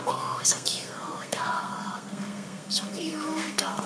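A person whispering softly in short, broken phrases, with a few faint hissy clicks between them.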